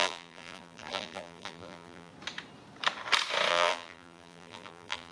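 Cordless drill/driver with an E10 reverse Torx socket spinning valve cover bolts loose in two short bursts about four seconds apart. Small metallic clicks and clinks come between the bursts.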